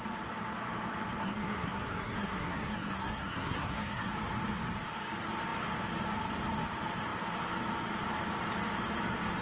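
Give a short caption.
Stryker armored vehicle driving, its diesel engine and drivetrain running with a loud, continuous drone, heard from on board.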